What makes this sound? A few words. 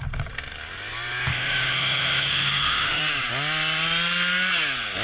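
chainsaw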